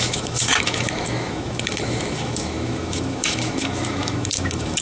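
Scattered small hard-plastic clicks and taps: a plastic filler piece is being pushed and worked into a tight slot in a Transformers action figure's leg.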